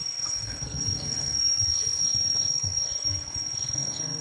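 A steady high-pitched insect drone held without a break, with short falling chirps repeating about twice a second over it and an uneven low rumble underneath.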